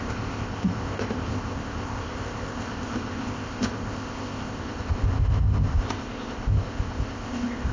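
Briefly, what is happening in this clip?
A package of honey bees buzzing in a steady hum.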